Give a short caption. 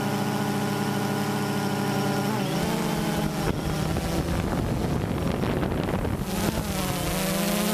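DJI Phantom 2 quadcopter's electric motors and propellers whining, heard close up from the camera slung beneath it; the pitch drifts up and down as the motors change speed.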